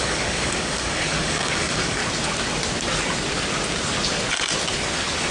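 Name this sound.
rain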